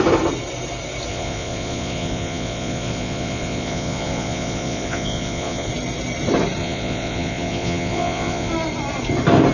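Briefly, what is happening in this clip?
Kitchen tap running into a stainless steel sink as a cleaned trout is rinsed under it: a steady splashing hiss. A few sharp knocks break through.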